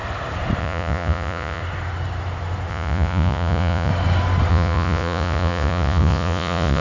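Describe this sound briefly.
Dash 8-200's twin Pratt & Whitney Canada PW123 turboprops at takeoff power during the takeoff roll and lift-off. A deep propeller drone with a whine slowly rising in pitch grows louder to a peak late on as the aircraft passes and climbs.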